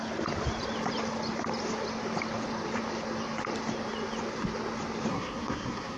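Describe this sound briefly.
Horse licking and mouthing a border collie's fur at close range.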